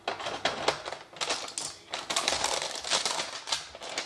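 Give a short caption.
Crinkling and rustling of packaging being cut and pulled off a stack of new ceramic nonstick frying pans, in quick irregular crackles, with light knocks as the pans are handled.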